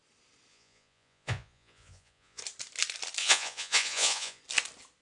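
A single thump about a second in, then the foil wrapper of a Pokémon booster pack crinkling and tearing open for about two seconds.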